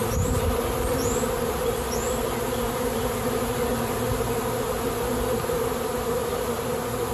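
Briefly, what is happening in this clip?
Steady, dense buzzing hum of a honeybee swarm in flight: tens of thousands of bees circling and moving into a stack of empty bee boxes set as a swarm trap, heard from right among the flying bees.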